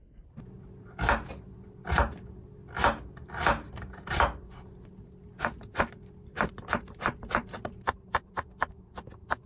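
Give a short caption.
Kitchen knife chopping on a cutting board.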